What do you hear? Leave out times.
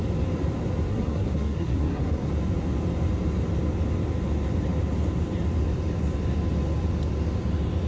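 Steady low rumble of a jet airliner's cabin in flight, from a seat over the wing, with a faint steady whine above it.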